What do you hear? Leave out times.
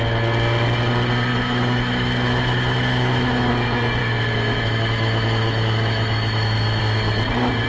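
Honda VFR400's 400 cc V4 engine running hard at steady high revs, about 8,000 rpm, heard from onboard the race bike.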